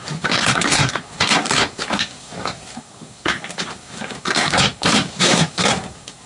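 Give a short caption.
Dalmatian tearing and chewing a plastic dog-food bag: crinkling, crackling rustles in irregular bursts, with a few quieter gaps between.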